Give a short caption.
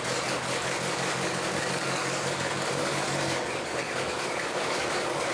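Chevrolet Corsa 2.0 8-valve engine running just after a start, its revs rising and falling several times. The exhaust blows loudly at a loose manifold whose two lower studs were left untightened, so it sounds as if it were running open.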